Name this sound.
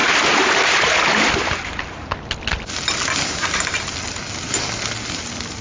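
sizzle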